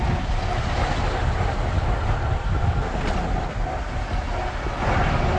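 A vehicle driving slowly over a rough dirt-and-snow road, with a steady low rumble of tyres and engine.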